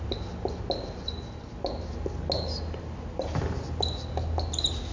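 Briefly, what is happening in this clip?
Dry-erase marker squeaking and tapping on a whiteboard as words are written: faint clicks.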